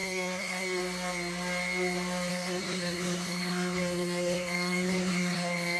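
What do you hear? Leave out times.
A motor running steadily at constant speed with a hum and whine.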